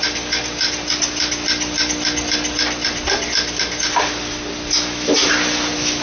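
Dog-grooming thinning shears snipping through long coat hair in a quick, even rhythm of about four snips a second, stopping about three and a half seconds in; a single louder click follows about a second later.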